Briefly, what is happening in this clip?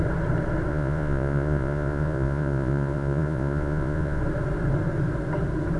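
Steady engine and road noise of a car, heard from a dashcam inside the cabin.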